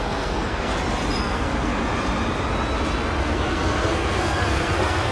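Electric opener raising a sectional garage door: a steady rumble with a faint rising whine, growing gradually louder.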